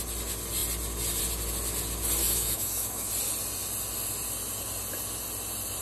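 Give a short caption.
Handheld plasma cutter hissing steadily as it cuts a door opening through the steel wall of a grill chamber, with a low hum underneath that shifts a few times.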